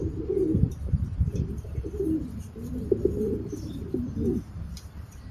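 Domestic pigeons cooing, a run of repeated low coos, over a low rumbling noise on the microphone that fades near the end.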